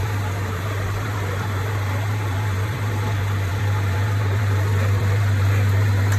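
Manual metal lathe starting up and running: a couple of sharp clicks right at the start, then a steady electric-motor hum with even mechanical running noise, slowly growing a little louder.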